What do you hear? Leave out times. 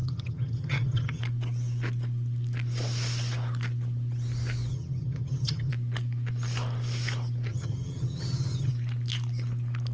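A person chewing a sandwich, with irregular crunching bites and chewing noises. A steady low hum runs underneath.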